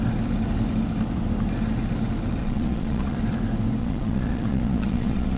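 Truck engine idling, a steady low hum that holds an even level throughout.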